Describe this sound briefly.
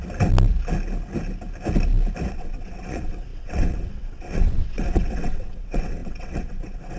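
Water sloshing and splashing against a Sunfish sailboat's hull and wind buffeting, picked up by a camera in a waterproof housing mounted on the boat, in uneven surges.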